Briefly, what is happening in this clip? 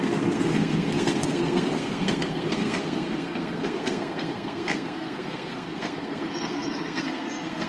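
Hi-rail truck rolling away along the railway track on its rail guide wheels, its running noise fading steadily.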